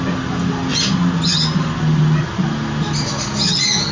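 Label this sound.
small animal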